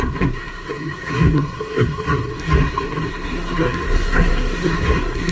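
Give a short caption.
Water splashing and slapping against the hull of a small wooden Optimist sailing dinghy under way, with wind buffeting the microphone.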